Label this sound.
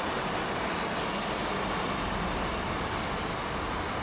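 aircraft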